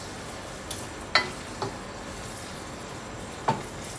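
A spatula knocking against the side of a pot while stirring frying beef cubes: three knocks, two of them sharp, over a faint steady hiss.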